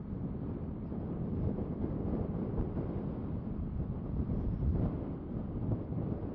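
Strong gusty wind buffeting the microphone of a moving motorcycle, over the Honda Grom's small single-cylinder engine running steadily at cruising speed.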